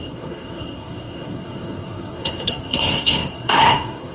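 Kitchenware clinking: a few sharp clinks and knocks of dishes and utensils, starting about two and a half seconds in after a faint steady hiss.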